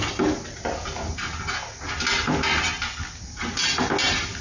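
Golden retriever eating dry kibble from an automatic pet feeder's tray: irregular crunching and chewing, with kibble clinking against the tray, the loudest crunches in the second half.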